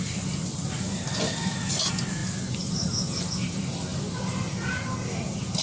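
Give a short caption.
Steel spatula scraping and clinking against a metal pan and a steel plate while thick, sticky halwa is scooped out and piled up: a few scattered scrapes and taps.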